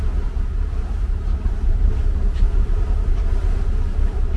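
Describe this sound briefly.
Steady low rumble of a boat's engine.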